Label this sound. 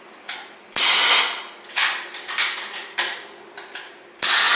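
air pistol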